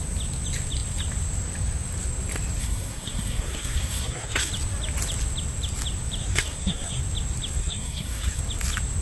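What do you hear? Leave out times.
Riverside outdoor ambience: a steady high-pitched insect buzz.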